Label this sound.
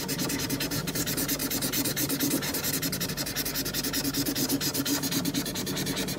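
marker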